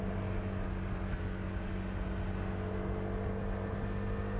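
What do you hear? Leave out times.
Husqvarna Svartpilen 401's single-cylinder engine on its stock exhaust, heard from the saddle at expressway speed.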